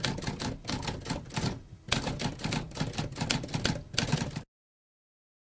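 Typewriter typing: a rapid run of key strikes with a short pause about halfway through, stopping abruptly about four seconds in.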